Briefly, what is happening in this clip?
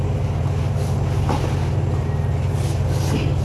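Steady low mechanical hum, like a motor running.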